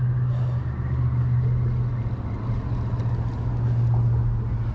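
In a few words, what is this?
vehicle engine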